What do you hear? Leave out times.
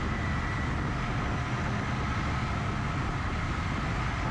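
Motorcycle riding at a steady pace, its engine and the road and wind noise making a loud, even rush with no breaks.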